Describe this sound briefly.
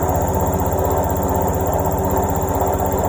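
Indesit front-loading washing machine on its final spin: a steady machine whir with a rapid low pulsing from the turning drum, unchanging throughout.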